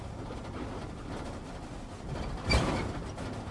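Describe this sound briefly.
Off-road vehicle cabin while driving over rough ground: a steady low engine drone with irregular knocks and rattles as the vehicle jolts over bumps.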